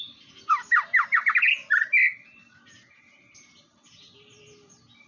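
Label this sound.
songbird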